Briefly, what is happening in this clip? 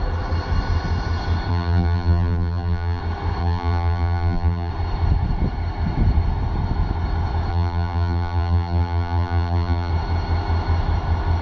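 EMD two-stroke diesel engine of a GT-26 locomotive running steadily after its repair, a loud low rumble with a regular pulsing beat and a steady high whine over it.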